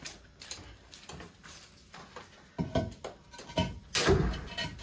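A hollow concrete breeze block being set down on a concrete floor: a few knocks and scrapes in the second half, the loudest a heavy thud about four seconds in.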